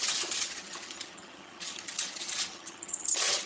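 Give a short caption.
Parchment paper rustling and crinkling in irregular handfuls as it is folded and pressed into metal loaf pans.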